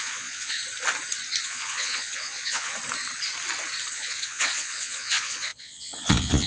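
Night chorus of frogs and insects, a dense chirping and croaking. It thins out about three quarters of the way through, and two low thuds follow.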